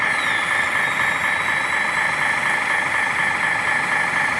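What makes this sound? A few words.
RC truck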